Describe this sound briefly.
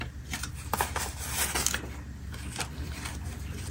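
Paper banknotes rustling and flicking softly as they are counted and shuffled by hand, over a faint steady low hum.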